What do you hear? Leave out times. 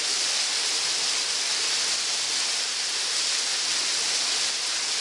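Small waterfall pouring steadily over cave flowstone.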